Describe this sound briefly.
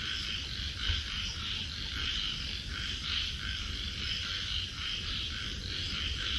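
A dense chorus of frogs calling, a steady fast-pulsing trill.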